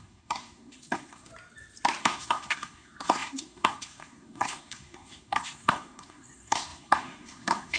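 Small rubber handball in a rally: a run of sharp smacks as it is bounced, struck by hand and rebounds off the wall and the court, several hits coming close together at times.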